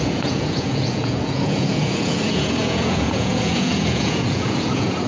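A sharp fingernail click about half a second in, with a couple of fainter ticks later, from picking nits and lice out of hair by hand, over a steady background hum.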